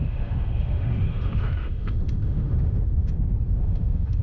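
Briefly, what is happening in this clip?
Strong wind buffeting the microphone aboard a small boat moving through choppy sea, with the rush of water and boat noise underneath.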